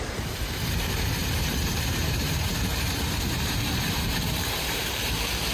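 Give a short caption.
Fountain jets splashing and falling into a stone basin, over the hum of car traffic on a city road.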